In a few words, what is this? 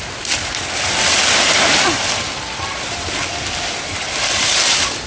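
corn stalks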